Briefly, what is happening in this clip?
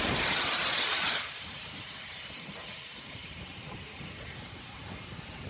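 Steam locomotive working past: a hiss builds.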